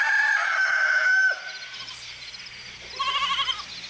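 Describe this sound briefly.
Animal-like calls.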